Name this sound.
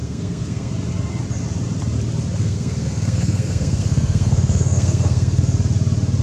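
engine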